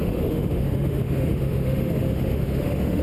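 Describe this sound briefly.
Small engine of a mini hotrod running steadily at cruising speed, heard on board, with a constant low drone of engine, road and wind noise and no big revs.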